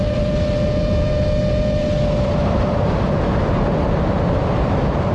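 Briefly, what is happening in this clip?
Aircraft in flight heard from on board: a steady engine whine held at one pitch over a constant rush of wind and engine noise.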